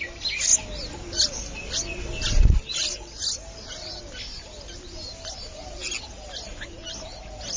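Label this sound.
baby bird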